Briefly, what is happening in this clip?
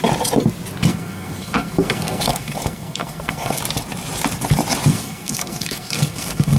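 Power drill driving screws to mount the ELCI panel to a wooden bulkhead.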